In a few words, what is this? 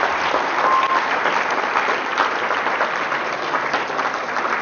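applause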